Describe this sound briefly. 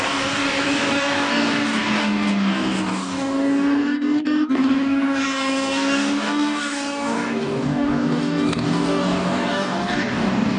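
GT3 race car engines at racing speed, among them the Audi R8 LMS EVO II's V10. The engine notes rise and fall again and again with acceleration and gear changes.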